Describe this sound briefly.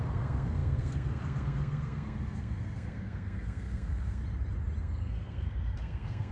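A motor vehicle's engine running steadily, a low hum with a haze of outdoor noise over it.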